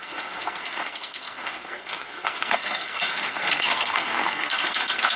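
Bicycle clicking and rattling as it rolls over a rough dirt trail, the clatter of chain and parts growing steadily louder over several seconds. A short exclamation comes at the very end.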